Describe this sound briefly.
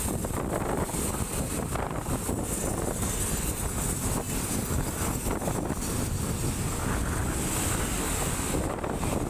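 Steady wind rushing over the microphone of a moving motorbike, with low engine and road noise from the surrounding traffic underneath.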